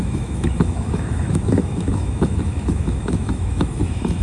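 Hand screwdriver working a screw in a metal camera mounting bracket: a run of small, irregular clicks and taps, about three or four a second, over a steady low rumble.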